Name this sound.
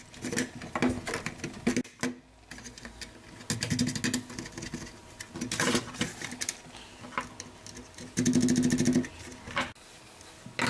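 fan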